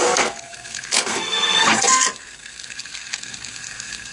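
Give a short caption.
Brother NV2600 computerized embroidery machine stitching fast.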